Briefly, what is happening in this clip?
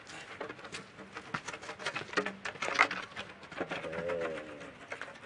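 Footsteps crunching on a stony dirt path, with a wooden walking stick knocking on the ground in irregular clicks.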